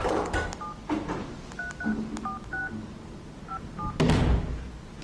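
Telephone keypad tones of a number being dialled: about nine short beeps at uneven intervals. About four seconds in comes a loud thud.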